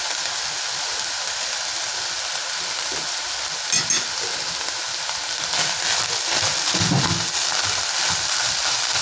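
Minced beef, onions, garlic and cumin seeds sizzling steadily in hot oil in a pan over high heat. There are two sharp clicks a little under halfway, and in the last few seconds a spatula stirs and scrapes through the mix.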